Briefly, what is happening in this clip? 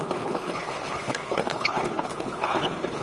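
Skateboard wheels rolling over smooth stone paving, with several sharp clacks of the board popping and landing and a few brief high squeals.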